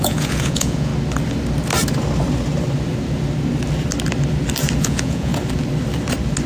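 Scattered small clicks and crinkles of paper and packaging being handled, over a steady low hum.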